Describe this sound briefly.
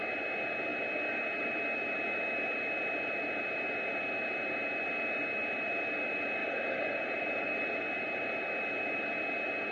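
Steady machinery noise: an even hiss with one constant high-pitched whine over it, not changing with the jogging of the axis.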